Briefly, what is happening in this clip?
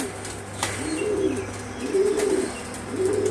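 Domestic pigeon cooing.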